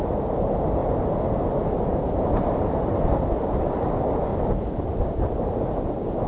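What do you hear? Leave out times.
Steady, loud wind rumble buffeting the microphone while riding, with no engine note or other distinct sound standing out.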